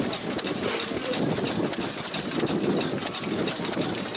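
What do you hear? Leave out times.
Large vertical stationary engine running slowly with a regular beat, amid crowd chatter.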